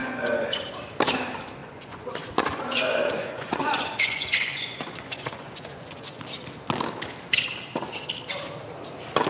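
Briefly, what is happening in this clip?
Tennis rally sounds on a hard court: rackets striking the ball, the ball bouncing, and the players' shoes and efforts, with a quick run of sharp hits.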